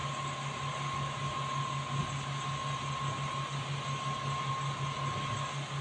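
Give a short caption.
Twin outboard motors of a speedboat running steadily at speed, heard from inside the cabin: a constant low drone with a steady high whine over a broad rush of water and wind.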